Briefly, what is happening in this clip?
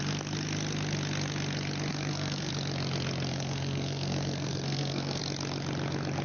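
Supermarine Spitfire's Rolls-Royce Merlin V12 engine and propeller running steadily.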